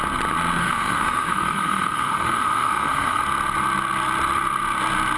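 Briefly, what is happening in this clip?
Dirt bike engine running under way on a gravel road, its pitch climbing and dropping back several times with throttle and gear changes.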